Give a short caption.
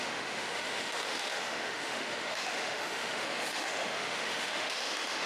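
FEC intermodal freight train's double-stack well cars and trailer flatcars rolling steadily past: a continuous rumble of steel wheels on rail, with repeated sharp clicks as the wheel sets cross rail joints.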